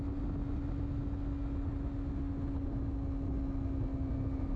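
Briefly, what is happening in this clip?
Motorcycle engine running at steady expressway cruising speed, its note holding nearly even with a few slight dips in pitch, over a heavy rush of wind.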